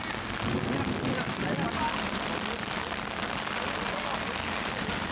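Steady rain falling, heard as a dense hiss of many small drops, with faint voices about half a second in.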